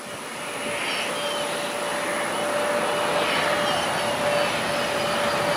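Turbofan engines of a taxiing twin rear-engined business jet running steadily: a rushing noise with a steady whine, fading in and growing louder as the jet comes close.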